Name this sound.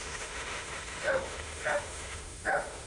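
dog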